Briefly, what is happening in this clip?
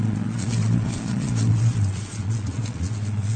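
Plastic packaging crinkling and rustling as a parcel is torn open and unwrapped by hand.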